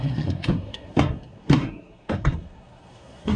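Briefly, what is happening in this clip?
Irregular metal clanks and knocks as a school bus's factory pedal assembly is wrenched and worked loose from its mounting under the dash.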